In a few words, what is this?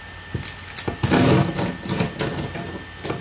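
plastic toy pieces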